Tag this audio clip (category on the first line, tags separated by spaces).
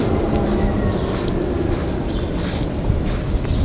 Soundscapes > Urban
Tampere recording tram